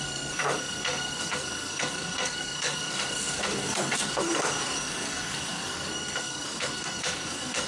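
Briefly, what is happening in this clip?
Marker pen on a whiteboard.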